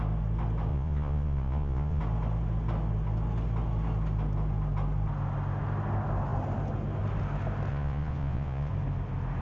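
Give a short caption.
Oliver 880 tractor's Waukesha six-cylinder engine running steadily under way, its speed dipping and picking back up a few times. Rattling and clicking from the towed grain drill runs underneath.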